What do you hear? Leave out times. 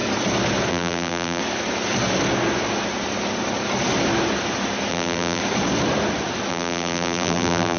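Pezzolato drum wood chipper, driven by a 160 kW electric motor, chipping a log: a loud, steady grinding noise of the drum cutting wood over a constant motor hum.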